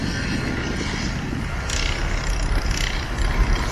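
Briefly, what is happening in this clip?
Street ambience: road traffic rumbling past, rising and falling in level.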